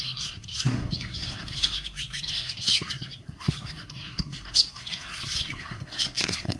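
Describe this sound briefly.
A flock of small cage finches and a budgerigar chirping and twittering continuously, with short wing flutters among the calls.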